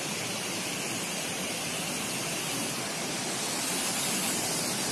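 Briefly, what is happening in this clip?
Mountain waterfall rushing over boulders.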